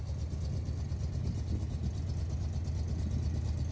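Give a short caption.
Big-block V8 of a 1979 Ford Ranger pickup idling steadily with a low, even note.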